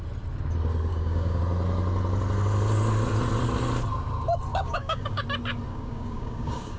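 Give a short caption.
Scania 4-series 580 V8 lorry engine heard from inside the cab, pulling hard under acceleration.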